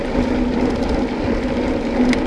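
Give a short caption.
Mountain bike riding at a steady speed over a hard-packed dirt road: tyre and road noise with a steady hum, and wind rumbling on the microphone.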